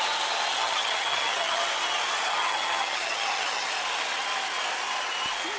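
A steady rushing noise that starts abruptly and holds an even level, with faint high tones running through it.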